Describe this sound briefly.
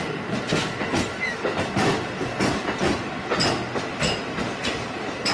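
Train wheels clicking over rail joints on a slow-moving train, the EF81 locomotive hauling the E531 set.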